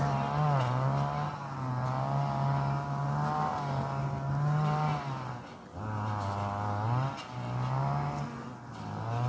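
European hornet (Vespa crabro) buzzing in flight close to the microphone over a beehive, a low droning wingbeat that wavers and slides in pitch, dipping lower and briefly breaking off about five and a half seconds in and again near the end.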